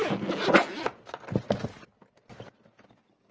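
The zipper of a padded trumpet case being pulled open, a rasping run of about two seconds that then stops.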